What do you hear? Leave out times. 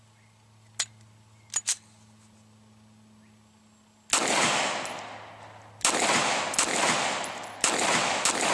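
A 9mm Glock 19 pistol in a CAA Micro RONI Recon carbine kit fired semi-automatically.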